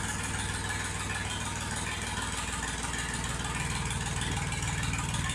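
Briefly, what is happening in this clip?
1982 IHC 633 tractor's four-cylinder diesel engine running steadily on its first test run after a repair.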